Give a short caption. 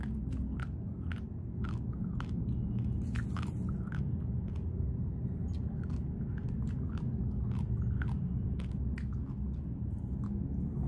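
Raw Daawat organic basmati rice being chewed.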